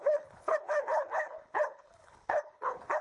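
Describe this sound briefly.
A small dog barking fiercely in quick, high-pitched runs of several barks each, with short pauses between runs: a territorial dog warning off a stranger passing its yard.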